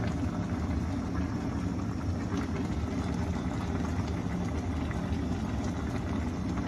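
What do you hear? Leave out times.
Pot of fish and vegetables in water boiling hard.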